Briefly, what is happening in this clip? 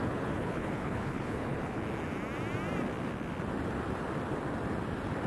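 Steady wind rushing over the microphone in paraglider flight.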